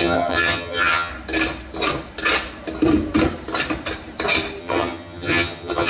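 A utensil scraping concón, the crusted rice, from the bottom of a metal pot in quick repeated strokes, about two a second.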